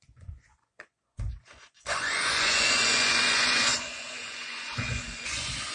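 Electric hand mixer switched on about one and a half seconds in, its motor whining up to speed and then running steadily as its beaters mix cake batter in a plastic bowl. It gets quieter about halfway and runs on evenly; before it starts there are a few light knocks.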